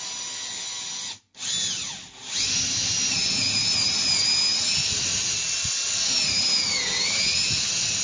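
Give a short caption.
Power drill boring a 7/32-inch pilot hole through the wall into a wooden 2x4 stud for a lag screw, running in several bursts.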